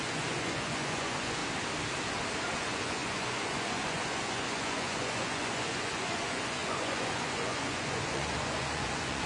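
Heavy rain pouring down onto a flooded street, a steady rush of noise with no breaks.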